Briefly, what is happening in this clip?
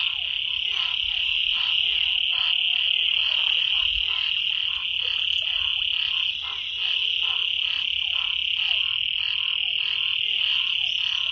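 A chorus of frogs calls from floodwater after heavy rain.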